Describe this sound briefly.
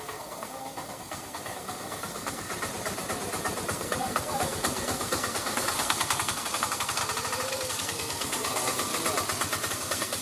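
A vehicle engine idling steadily, with people's voices talking in the background.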